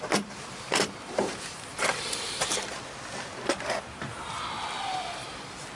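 Hard plastic clicks and knocks as a DeWalt DW088K cross-line laser level is handled and fitted against the moulded plastic insert of its carry case, six or so sharp clacks in the first four seconds with rustling between.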